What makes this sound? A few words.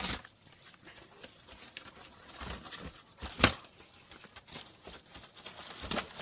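rustling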